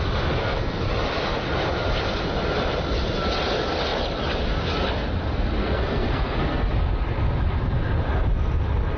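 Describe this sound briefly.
Icelandair Boeing 757 twin-jet airliner on landing approach: a loud, steady jet engine rumble with a high engine whine on top.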